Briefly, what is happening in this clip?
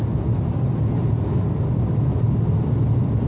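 Cabin noise of an Airbus A330-223 at takeoff: a loud, steady low rumble from its Pratt & Whitney PW4000 turbofans and the rushing air, heard from inside the cabin as the airliner lifts off and climbs.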